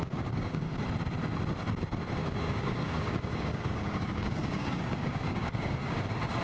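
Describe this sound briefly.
Motorcycle engine running steadily while riding at road speed, mixed with a constant rush of wind and road noise.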